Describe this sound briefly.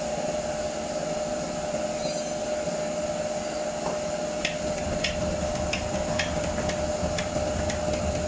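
Steady mechanical hum with one constant tone, with scattered light clicks and taps of a plastic spreader as body filler is mixed on a board and spread onto a car's steel fender.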